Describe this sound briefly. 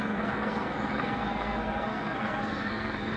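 Police helicopter circling overhead: a steady drone of its rotor and engine.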